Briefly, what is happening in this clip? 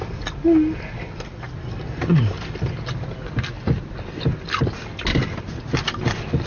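Eating sounds from fried chicken.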